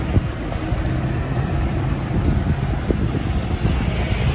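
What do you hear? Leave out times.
Street traffic noise.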